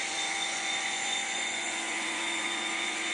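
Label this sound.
pressure washer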